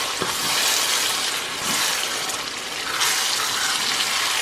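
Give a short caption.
Water running strongly, rising and falling a little.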